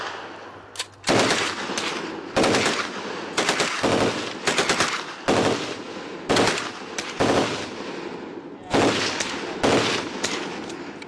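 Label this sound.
submachine gun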